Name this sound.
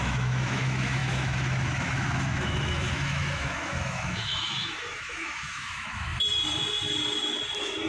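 traffic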